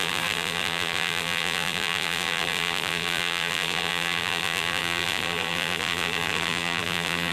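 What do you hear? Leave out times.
Stick-welding (shielded metal arc) electrode arc crackling steadily while a straight bead is drawn along thick steel plate, with occasional sharper pops.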